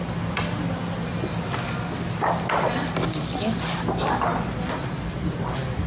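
Restaurant background: a steady low hum with faint voices in the room and a few sharp clatters, the loudest two close together near the middle.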